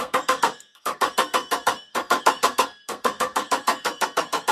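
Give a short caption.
Rapid, evenly spaced hammer taps on a copper rod against the steel vise, each tap ringing, in runs with short pauses.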